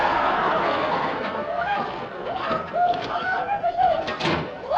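Studio audience laughing loudly and continuously at slapstick, with a brief louder burst about four seconds in.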